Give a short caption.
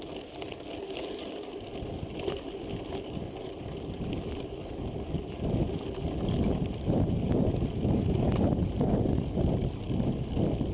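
Mountain bike ridden fast over a rough dirt track: wind buffeting the microphone mixed with the rattle of the bike over the ground.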